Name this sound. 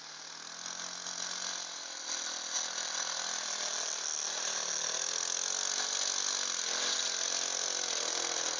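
motorcycle engine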